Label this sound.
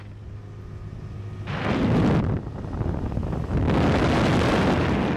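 wind noise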